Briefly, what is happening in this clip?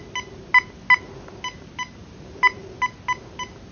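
Phone keypad tones.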